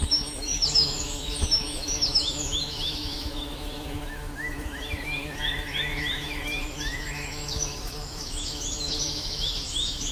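Honeybees buzzing in a steady low hum, with dense quick high bird chirps over it that thin out midway and build up again.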